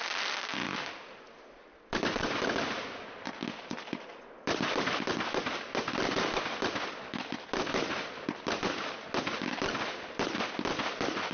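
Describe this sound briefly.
Aerial fireworks firing and bursting.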